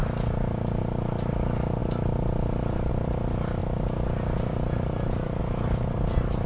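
Motorcycle engine running at a steady cruise, with wind rumble on the microphone.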